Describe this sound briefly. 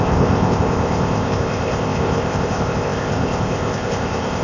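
Steady low rumble of road traffic and idling engines, with no clear single event.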